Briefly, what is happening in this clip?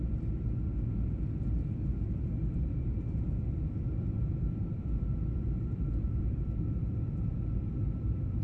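Cabin noise inside an Airbus A321neo airliner during its approach to land: a steady low rumble of airflow and engines, with a faint steady whine above it.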